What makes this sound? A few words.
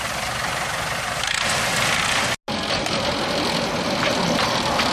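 diesel locomotive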